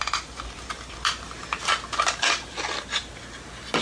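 Hard plastic action-figure torso pieces of a Marvel Legends build-a-figure clicking and knocking together as they are handled and pressed to seat a peg. The clicks are scattered, and the sharpest comes about two and a half seconds in.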